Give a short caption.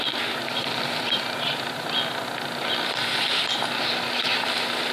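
Puppy rolling in grass and mouthing a rubber lattice ball: soft rustling broken by a handful of sharp clicks.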